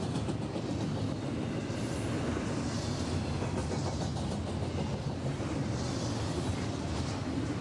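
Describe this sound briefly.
Double-stack intermodal container train rolling past: a steady, loud rumble of steel wheels on rail, with repeated clicks from the wheels running over the track.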